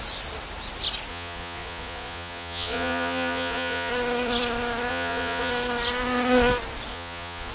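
A honeybee buzzing in flight close by, a steady hum that starts about three seconds in and stops about four seconds later. Short high chirps recur roughly every second and a half over a steady outdoor hiss.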